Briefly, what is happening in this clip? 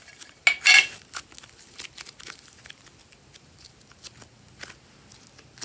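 Hands squeezing and kneading slime mixed with foam beads in a glass tray.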